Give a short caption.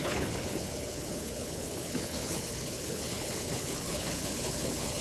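Taipei Metro C301 train standing at the platform with its doors open, giving off a steady hum with a constant tone.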